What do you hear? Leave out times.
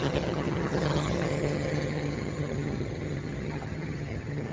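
Road traffic passing.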